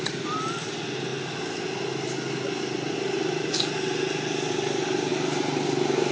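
Steady low hum of a motor vehicle engine running, slowly growing louder, with a couple of faint clicks and a short rising squeak near the start.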